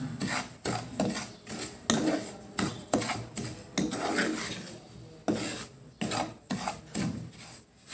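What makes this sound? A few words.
spatula stirring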